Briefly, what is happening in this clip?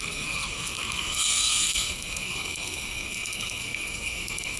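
Scuba diver breathing through a regulator underwater.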